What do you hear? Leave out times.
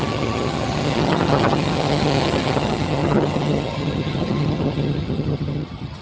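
Electric commuter train passing the platform at speed, close by: a steady rumble of wheels on rail with a rush of air.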